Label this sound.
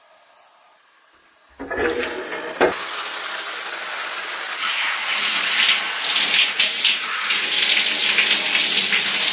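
shower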